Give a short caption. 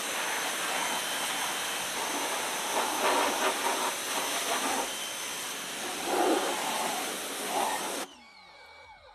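Electric pressure washer's water jet blasting caked mud off a Jeep's rear wheel well and undercarriage: a loud, steady hiss that surges and spatters as the jet moves over different surfaces.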